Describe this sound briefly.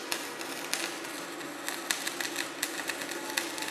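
Flux-cored wire welding arc from a MIG gun with CO2 shielding gas, burning continuously along a vertical fillet weld: a steady, dense crackle of many fast small pops, with a faint steady hum beneath.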